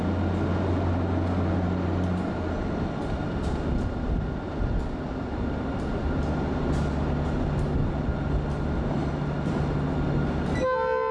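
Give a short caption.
Diesel locomotive running as it hauls a ballast hopper work train over elevated track switches, with a steady engine drone that rises and falls in pitch and light clicking from the wheels over the rails.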